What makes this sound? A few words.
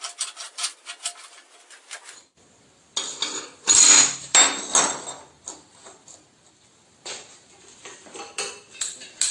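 angle grinder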